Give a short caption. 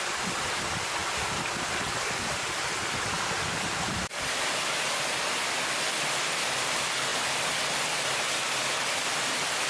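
Small waterfall falling into a rock pool: a steady rush of falling water.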